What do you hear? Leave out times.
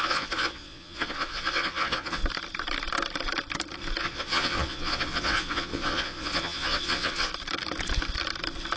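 Lapierre Zesty TR 4.9 full-suspension mountain bike clattering down a wet, rough trail: a continuous rapid run of sharp clicks and knocks from the tyres over mud, roots and stones and the bike's chain and frame rattling.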